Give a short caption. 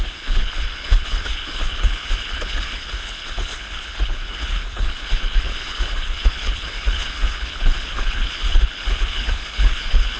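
Windsurf board sailing fast in about 16 knots of wind: water rushing and hissing along the board, with wind buffeting the microphone in a heavy low rumble.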